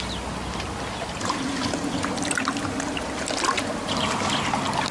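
Lake water lapping quietly against shore stones, a faint trickle with scattered small splashes and drips.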